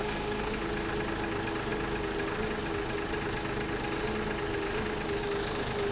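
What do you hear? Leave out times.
Mobile crane's diesel engine running steadily, heard from inside the operator's cab, with a constant hum of several held tones.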